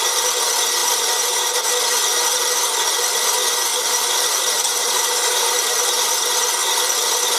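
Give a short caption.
Electric starter of a Massey Ferguson 8 garden tractor's 8 hp Tecumseh engine cranking without the engine catching: two short bursts.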